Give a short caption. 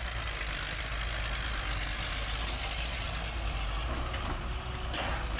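Caterpillar hydraulic excavator's diesel engine running steadily as it digs and lifts sand.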